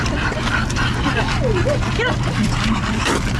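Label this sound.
dog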